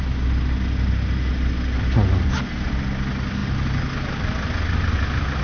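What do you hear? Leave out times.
Low, steady rumble of a motor vehicle engine running.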